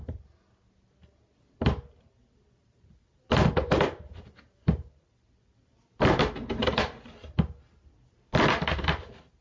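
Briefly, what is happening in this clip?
Rolls of tape, one masking tape and one black, flipped and landing on a wooden tabletop: sharp thunks and short clattering bounces.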